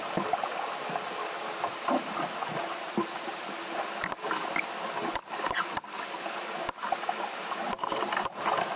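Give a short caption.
Water rushing and splashing along the hull of a Musto Skiff sailing dinghy under way, with scattered knocks from the boat.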